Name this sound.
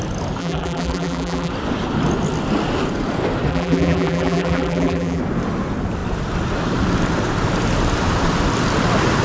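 wind and surf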